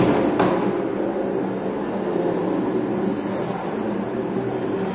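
Metal ball dropping into a gravity-well exhibit's curved dish with two sharp clacks, then rolling around the dish with a steady low rumble.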